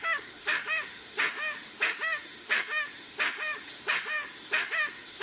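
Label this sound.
guan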